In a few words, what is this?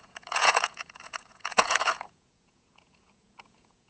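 gravel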